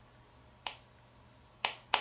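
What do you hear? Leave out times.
Razor blade tip scraping and tapping on an HTC One X's glass screen in a scratch test, making sharp ticks.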